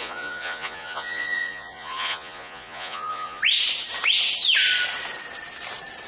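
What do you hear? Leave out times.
Tropical forest ambience: a steady high-pitched insect drone.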